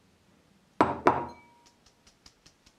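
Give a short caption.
Metal mesh sieve knocked and tapped against a glass mixing bowl while sifting flour.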